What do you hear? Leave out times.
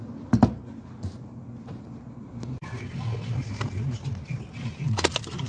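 Loose steel wheel-bearing parts (ball cages, races and bearing shells) knocked together and set down on a rubber mat, giving a few sharp metallic clinks.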